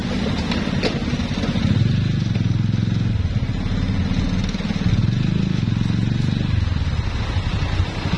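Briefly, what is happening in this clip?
Motorcycle engine and road noise heard from the rider's own bike at low speed in stop-and-go traffic, a steady low rumble that swells and eases as the throttle opens and closes.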